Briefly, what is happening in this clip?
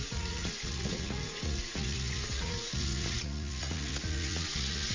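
Carrots and green beans sizzling in hot oil in a wok, stirred with a metal spatula that scrapes and taps the pan.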